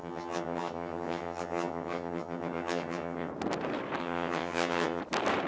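Wind buffeting the camera microphone: a dense, steady rush that comes up suddenly at the start, with many short, sharp clicks scattered through it.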